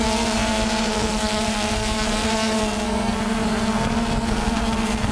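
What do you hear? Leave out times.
A vehicle engine droning at a steady, even pitch as it drives along a dirt road, over a low rumble.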